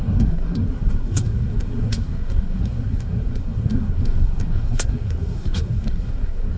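Honda Odyssey Absolute (RB3) minivan on the move, heard from inside the cabin: a steady low rumble of road and engine noise. A few sharp clicks come through, in pairs about one and a half and five seconds in.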